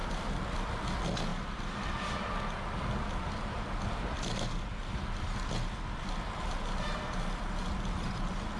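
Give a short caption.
Street traffic with cars passing, heard from a bicycle riding along the road, under a steady low rumble and with scattered short clicks and knocks.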